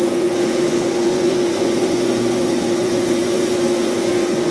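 Coffee roaster running: a steady machine hum with one constant low tone, as the stirring arm turns roasted beans in the cooling tray.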